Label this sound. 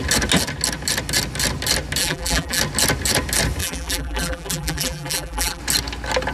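ratchet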